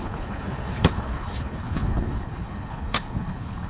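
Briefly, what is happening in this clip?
Shovel blade cutting a bed edge into soil and turf, with a few sharp clicks and scrapes of the steel blade, over a steady low rumble.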